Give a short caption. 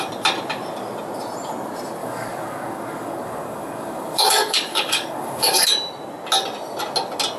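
Hand ratchet wrench clicking in three short, irregular runs, with light metal clinks, while bolts are tightened on an air compressor pump's cylinder head.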